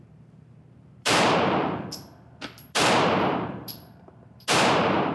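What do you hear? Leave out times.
Pistol shots from a full-size Smith & Wesson M&P M2.0 firing Federal Range and Target ammunition.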